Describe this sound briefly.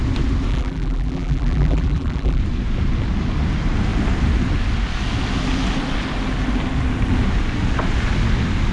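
Wind buffeting the microphone during a bicycle ride, a steady loud low rumble.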